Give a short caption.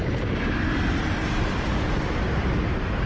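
Steady rush of wind on the microphone and road noise from riding a motorbike through city street traffic, with the hum of other motorbikes' engines around.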